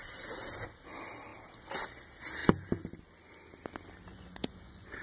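Handling noise: a short hiss at the start, then light scrapes and a few sharp taps, about three, spread across the rest.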